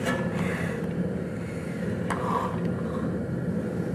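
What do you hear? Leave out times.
Homemade Stirling engine fitted with fan blades, running: a steady low mechanical hum with a few light clicks.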